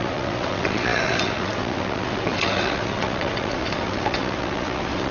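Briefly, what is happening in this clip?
A few light metallic clicks and taps.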